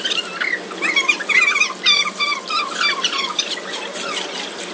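Swimming-pool water gurgling and lapping into the overflow gutter grate right beside the microphone, a quick run of short squeaky gurgles stirred up by a swimmer's splashing.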